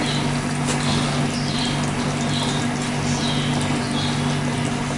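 Steady hiss of curry simmering in a frying pan on a gas burner, over a low steady hum, with faint high chirps coming back about once a second.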